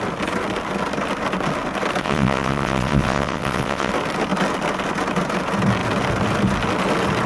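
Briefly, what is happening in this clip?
Heavy rain on a car's roof and windows, heard from inside the car: a steady, loud hiss of drops with an uneven low hum underneath.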